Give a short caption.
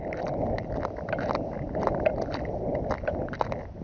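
Wind buffeting the microphone on open ice, a steady rumbling, with many small sharp clicks and ticks scattered through it.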